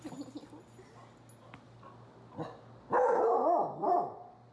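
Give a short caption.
Basset hound barking in play.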